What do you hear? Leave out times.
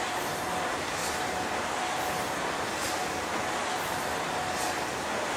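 J & E Wood triple-expansion four-cylinder mill steam engine of 1907 running steadily: a continuous mechanical clatter and rumble.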